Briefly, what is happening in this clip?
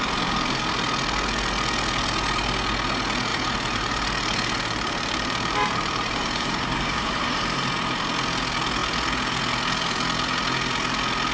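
Promex A550 wheeled excavator's diesel engine running steadily as it digs.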